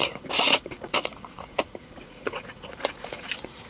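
A person eating noodle soup: chewing and mouth sounds, with one loud noisy burst a little over half a second in and a sharp click just after a second, then scattered small clicks.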